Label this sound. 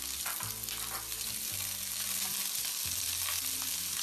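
frying food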